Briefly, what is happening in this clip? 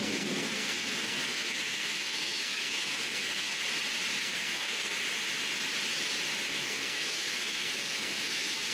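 Heavy rain and wind of a downburst thunderstorm as a steady hiss, heard from behind window glass.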